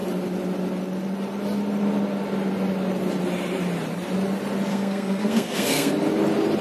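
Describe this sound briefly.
Renault MGDR natural-gas engine and driveline of an Irisbus Agora L articulated bus under way, heard from inside the rear section.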